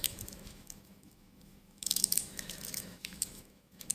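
Handling noise: black cloth gloves rustling and rubbing against a stainless steel watch bracelet, with small clicks of the metal links. It comes in short, faint bouts, at the start and again about two seconds in.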